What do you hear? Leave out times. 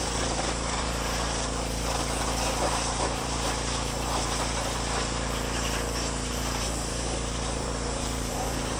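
Pressure washer running with a steady hum.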